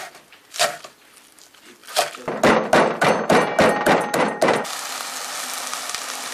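Kitchen knife striking a wooden cutting board while green onions and garlic are cut: two single chops, then a quick run of about a dozen strokes lasting a couple of seconds. From about five seconds in, food sizzles as it stir-fries in a hot pan.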